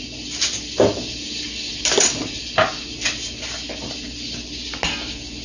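Several short clicks and knocks from a canister of ground black pepper being handled, its shaker lid opened, over a low steady hum. The loudest knocks come about a second and two seconds in, with a last sharp click about five seconds in.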